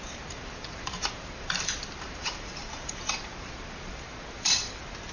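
Scattered light metallic clicks as the cassette holder assembly of a Beocord 5000 tape drive is worked loose and lifted off its chassis, with one sharp click near the end.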